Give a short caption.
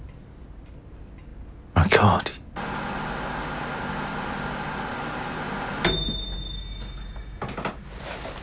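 Microwave oven heating a bowl of soup.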